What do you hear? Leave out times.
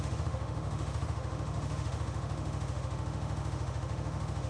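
Case 1816B skid steer's engine running steadily.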